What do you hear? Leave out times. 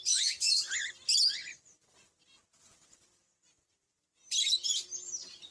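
A pair of lovebirds mating.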